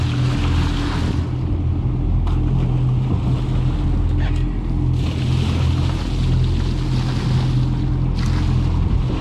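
Outboard engines running steadily at idle-to-low speed, with three bursts of splashing as buckets of seawater are poured over a bluefin tuna on the deck to flush its gills and cool it.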